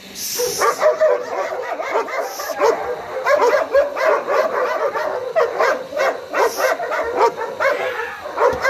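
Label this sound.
dog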